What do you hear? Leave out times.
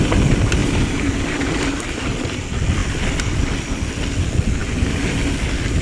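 Mountain bike riding over a dirt and rock trail, with wind rumbling on the camera microphone. The tyres roll over the ground, and the bike rattles with scattered sharp knocks.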